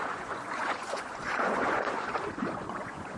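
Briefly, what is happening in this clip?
Kayak moving through water.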